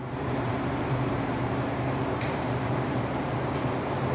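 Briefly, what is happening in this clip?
Steady rushing noise of large gas burners firing under big cooking pots.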